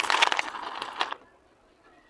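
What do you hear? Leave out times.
Dry slate pencil sticks clattering and rattling against each other in a plastic bowl as hands stir through them: a few short bursts.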